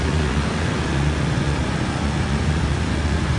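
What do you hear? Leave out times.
Hyundai New Mighty N250 dump truck's D4CB four-cylinder diesel engine running steadily, with a faint steady whine.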